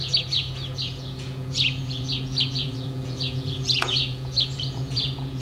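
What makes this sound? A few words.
bird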